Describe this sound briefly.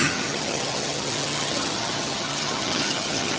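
Small Gulf of Mexico waves breaking and washing up a sandy beach, a steady surf wash with some wind on the microphone.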